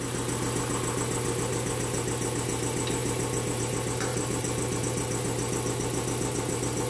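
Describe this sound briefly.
Angle grinder with a 24-grit flap disc grinding the notched end of a steel roll-cage tube, its motor pitch dipping and recovering again and again as it is pressed into the metal and let off.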